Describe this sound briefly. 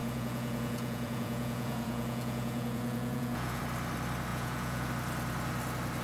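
Cummins 5.9-litre inline-six diesel engine of a Blaw-Knox PF-5510 asphalt paver running steadily at idle.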